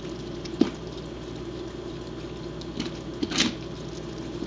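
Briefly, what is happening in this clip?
A corgi working an egg with its mouth on the floor: scattered light taps and clicks of the eggshell against teeth and floor, coming in a few short clusters. A steady low hum runs underneath.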